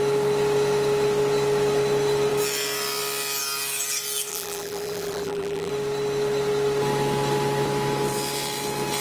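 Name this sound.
table saw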